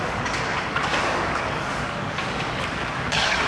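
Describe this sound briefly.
Ice hockey play in a rink: sharp knocks of sticks and puck.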